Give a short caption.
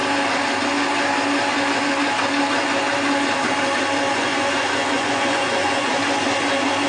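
Electric countertop blender running at a steady, unchanging pitch, mixing egg-based mayonnaise while oil is added in a thin stream to emulsify it.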